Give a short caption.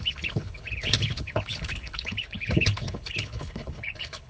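Eleven-day-old ducklings peeping in quick, high runs of calls, with scattered clicks as they drink and feed at the dishes.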